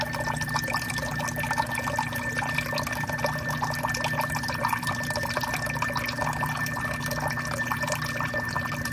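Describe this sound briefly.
Tap water pouring in a thin stream into a glass Pyrex measuring cup in a stainless steel sink, the pitch of the splashing rising slowly as the cup fills. A steady hum runs underneath.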